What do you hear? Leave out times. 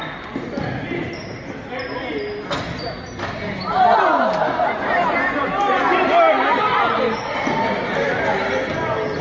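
A basketball bouncing and dribbling on a hardwood gym floor amid sneaker squeaks and the voices of players and spectators, all echoing in a large hall.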